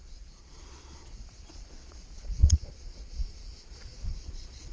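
Steady high insect chirring throughout, with one sharp knock about two and a half seconds in and a few softer thumps after it.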